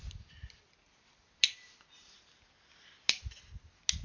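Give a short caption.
Victorinox Huntsman Swiss Army knife being handled as its tools are opened.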